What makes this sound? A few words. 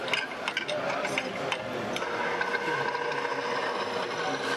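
hall ambience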